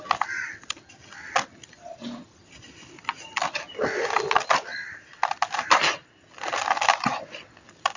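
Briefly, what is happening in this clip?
Dry dirt chunks crushed and crumbled between the hands: gritty crunching, with crumbs and dust pouring back down into loose dirt, again and again in irregular strokes.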